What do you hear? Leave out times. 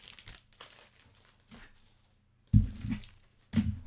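Off-camera handling noise: packaging crinkling and rustling, with several dull thumps.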